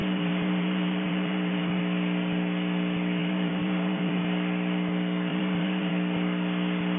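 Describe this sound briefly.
Steady electrical hum, a constant drone of several pitched tones strongest at the low end.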